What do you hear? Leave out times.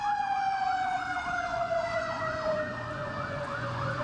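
Fire engine sirens passing: a slow wail that rises.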